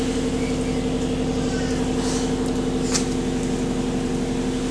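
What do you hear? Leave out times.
A bus's engine cooling fan running inside the bus, a steady droning hum with several even tones.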